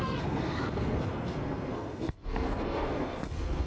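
Aerial firework shells bursting overhead in a dense, continuous barrage, with two sharp, loud bangs standing out, about two and a quarter and three and a half seconds in.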